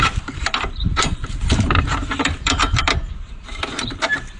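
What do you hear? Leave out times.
Socket ratchet clicking and metal parts clinking as seat-bracket bolts on a garden tractor are worked loose.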